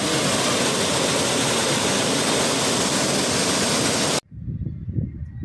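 Waterfall pouring into its plunge pool: a loud, steady rush of falling water that cuts off suddenly about four seconds in, giving way to fainter, uneven low rumbling.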